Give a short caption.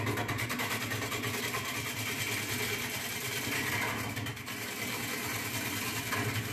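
Wood lathe spinning a forked crotch-wood blank while a gouge cuts into it: a loud, steady rough cutting noise.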